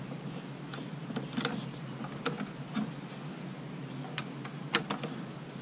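Screwdriver turning a light switch's terminal screw down onto a wire: scattered small metallic clicks and ticks at irregular intervals, the sharpest about four and a half seconds in.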